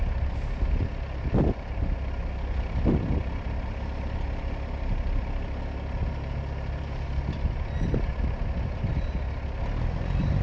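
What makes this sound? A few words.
dump truck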